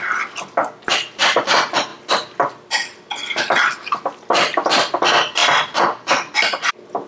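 Metal spoon stirring and folding guacamole in a bowl: wet mixing strokes with the spoon knocking and scraping against the bowl, about three strokes a second.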